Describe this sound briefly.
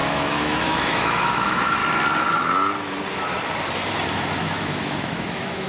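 Several Hercules 125 cc military two-stroke motorcycles running, their engines revving up and down with overlapping rising and falling pitches as bike after bike passes.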